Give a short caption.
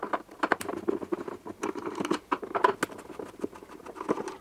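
A screwdriver undoing Torx 20 screws from a washing machine's plastic control panel.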